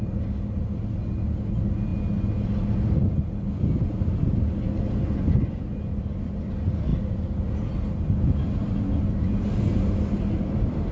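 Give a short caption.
Freight cars of a passing manifest train (tank cars and boxcars) rolling by close at hand: a loud, steady rumble of steel wheels on the rails, with occasional clacks.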